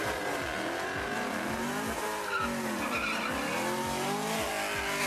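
Chevrolet Camaro doing a burnout: rear tyres squealing as they spin, with the engine revving up and down under them.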